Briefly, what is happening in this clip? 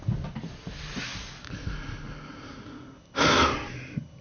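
A man breathing close to a microphone: soft breaths.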